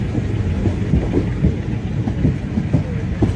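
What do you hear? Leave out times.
Passenger train coaches rolling out of a station, their wheels clattering over the rail joints. The clatter gets faster and louder as the train picks up speed.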